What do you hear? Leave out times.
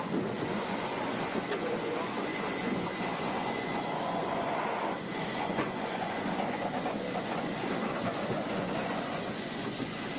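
Steam hissing from Caledonian Railway 0-6-0 goods engine No. 828 as it draws into the station and stands, steam escaping from around its cylinders.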